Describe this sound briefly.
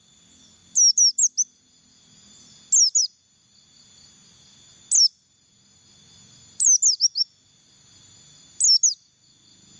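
Pleci buxtoni white-eye calling.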